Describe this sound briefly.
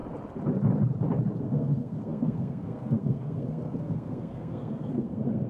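Thunder over steady rain.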